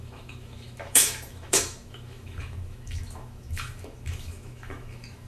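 Close-miked wet mouth sounds of a person eating spaghetti, slurping and chewing. Two sharp, loud smacks come about half a second in and again just under one and a half seconds in, with softer ones after.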